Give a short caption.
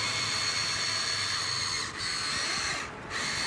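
Electric gear motors of a Huina radio-controlled excavator whining as its arm, tracks and turntable move.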